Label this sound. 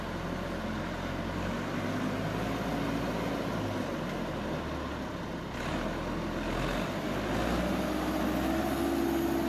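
tractor engine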